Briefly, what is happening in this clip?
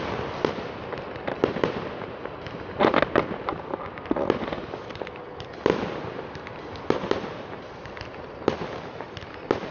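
Aerial fireworks going off.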